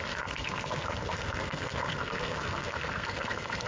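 Thick fish-head curry boiling in an earthenware pot, with a steady run of small irregular bubbling pops.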